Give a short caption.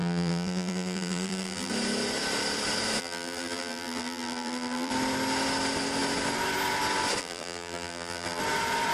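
Nissan R32 Skyline's turbocharged RB20DET straight-six, running on E85, pulling hard around a circuit. Its pitch climbs through each gear and drops at each shift.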